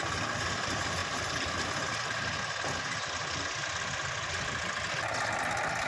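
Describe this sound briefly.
Small red Massey Ferguson tractor's diesel engine running steadily as it pulls a rear-mounted implement through dry soil.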